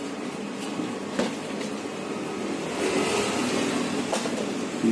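Laminated paper book covers being handled and shuffled, with two sharp taps, over a steady mechanical hum.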